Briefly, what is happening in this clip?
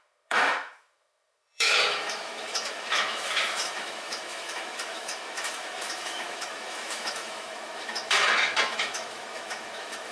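Metal pans clanking as a baking tray and a square aluminium cake pan are handled on an oven rack, with light ticks and rattles between.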